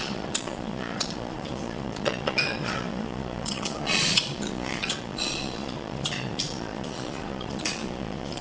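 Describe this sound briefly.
Spoon and fork clicking and scraping on a ceramic plate of rice and milkfish, in scattered short strikes.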